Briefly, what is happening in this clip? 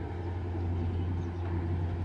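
Steady low rumble of a diesel-hauled freight train heard from far off as it moves away down the line.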